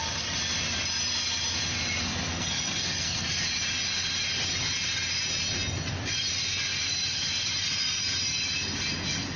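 Norfolk Southern double-stack intermodal train rolling past close by, its steel wheels rumbling on the rail. Over the rumble there is a steady high-pitched wheel squeal of several tones.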